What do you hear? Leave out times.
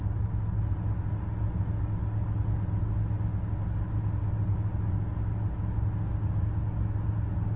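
Steady low hum of background noise with faint steady tones above it, unchanging throughout.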